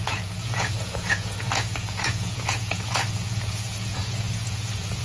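Hand-twisted pepper mill grinding black pepper over a pan: a run of irregular sharp clicks for about three and a half seconds, then one more click near the end, over a steady low hum.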